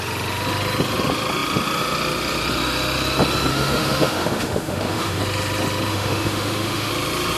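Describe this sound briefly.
Motorcycle engine running at a low, steady pace.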